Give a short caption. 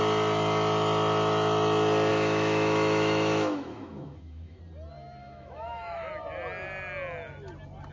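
Dodge Challenger engine held at high revs during a tyre-smoking burnout.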